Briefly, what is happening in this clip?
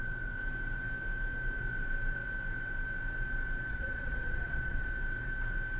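Offshore platform crane machinery running steadily: a low hum under a constant high-pitched whine, unchanging throughout.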